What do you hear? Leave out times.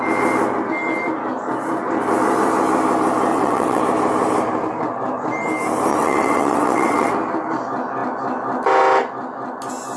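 Sound module of an RC CAT 140H motor grader model playing a diesel engine note that swells and eases as the model is driven, with a reversing alarm beeping in two runs (five beeps.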